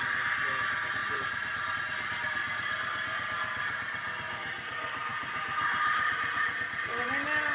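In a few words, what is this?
motorcycle engine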